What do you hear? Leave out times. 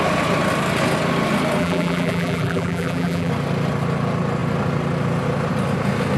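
Wheeled petrol snow blower's engine running steadily as it is pushed along, clearing snow from a garden path.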